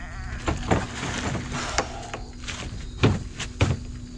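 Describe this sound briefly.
Repeated knocks and thuds of heavy construction debris being carried and handled.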